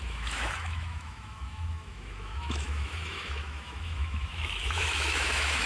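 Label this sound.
waves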